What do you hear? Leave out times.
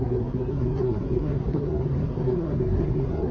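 Steady cabin noise of an Airbus A350-900 airliner in flight: the low rush of airflow and Rolls-Royce Trent XWB engines.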